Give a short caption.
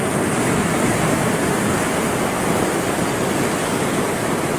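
Ocean surf breaking and washing up a sandy beach: a steady rush of water.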